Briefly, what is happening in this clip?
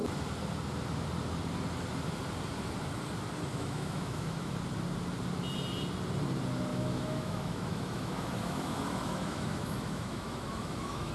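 Road traffic at a railway level crossing.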